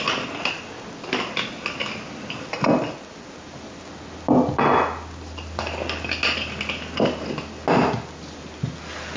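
Scattered sharp knocks and light clatter of a wooden rolling pin and dough being handled on a kitchen countertop, with a quick cluster of hits about halfway through.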